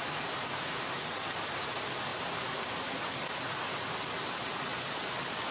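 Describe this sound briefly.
Steady rain, a dense even hiss that does not let up.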